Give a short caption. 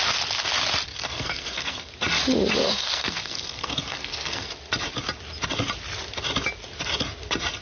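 Long-handled metal digging spade striking and scraping into hard, dry, crumbly soil again and again, in irregular strokes, with the crunch and rustle of loosened earth and dry leaves.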